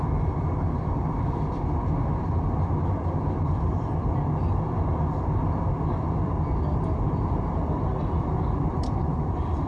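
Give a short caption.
Ui LRT UL000-series two-car light-rail train running at speed through a tunnel: a steady rumble of wheels on rails.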